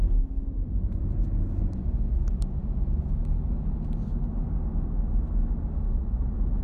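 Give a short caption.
Mitsubishi Pajero Sport's 2.5-litre four-cylinder common-rail turbodiesel running under way, heard from inside the cabin as a steady low rumble of engine and road noise.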